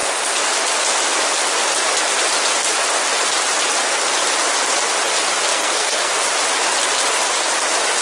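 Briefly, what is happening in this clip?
Steady rain falling on the large leaves of a breadfruit tree, an even hiss of drops throughout.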